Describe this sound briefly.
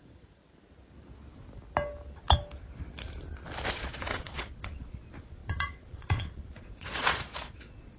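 Large baked cookies handled and broken apart by hand: quiet scattered crackles and rustles.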